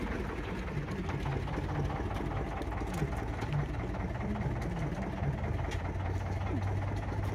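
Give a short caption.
An engine idling steadily with a fast mechanical clatter.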